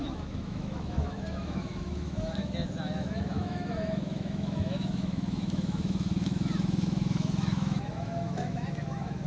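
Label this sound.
engine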